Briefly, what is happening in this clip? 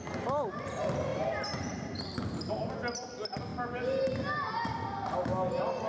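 Basketball dribbled and bouncing on a hardwood gym floor, echoing in a large hall, amid continual shouting and chatter from players and spectators.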